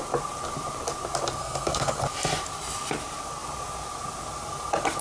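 Scattered light plastic clicks and taps from hands handling a Logitech Squeezebox Boom radio while it is being put back together and its front-panel buttons pressed, with a quick cluster of clicks near the end. A faint steady whine sits under them.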